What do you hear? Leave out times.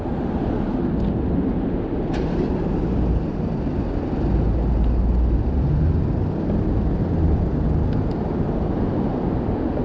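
Road traffic heard from a bicycle riding along a busy main road. Cars and trucks pass with a low engine hum that swells and fades, over a steady rush of road and wind noise.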